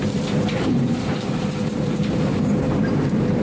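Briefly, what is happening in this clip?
Diesel engine of a JCB backhoe loader running steadily under hydraulic load, heard from inside the cab while the backhoe arm works, with a few knocks.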